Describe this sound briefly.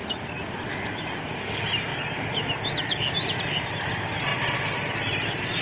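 Birds chirping: many short, scattered high calls over a faint, steady low background hum.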